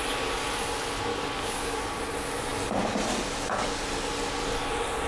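Garlic and shallot paste sizzling in hot oil in a nonstick frying pan, being sautéed until fragrant, stirred with a wooden spatula. A steady sizzle, with a couple of short knocks about two and a half and three and a half seconds in.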